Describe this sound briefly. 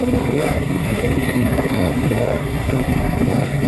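Hurricane C3 stand-up jet ski's php1015 engine running hard on the water, its revs rising and falling.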